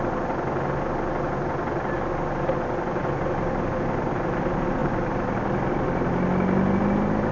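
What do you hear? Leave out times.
An engine idling steadily.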